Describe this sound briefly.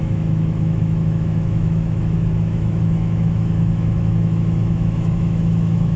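Car cruising at steady highway speed, heard from inside the cabin: a constant engine hum and tyre roar.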